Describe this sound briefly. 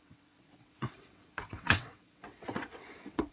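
Cardboard game boards and pieces being handled and lifted out of a board-game box: scattered light knocks, scrapes and rustles.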